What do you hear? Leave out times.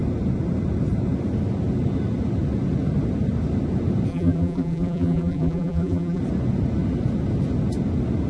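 Steady low drone inside the cabin of a Boeing 787 Dreamliner in flight: the even rush of airflow and engine noise, with no change in level.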